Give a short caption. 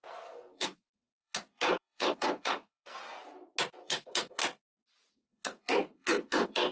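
Small magnetic balls clicking sharply as they snap together, in quick clusters of clicks as ball blocks are pressed onto a magnetic-ball wall.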